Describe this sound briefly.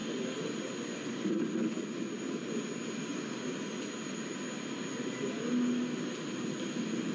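Steady low background noise of a crowded hall, with a few brief high tones now and then.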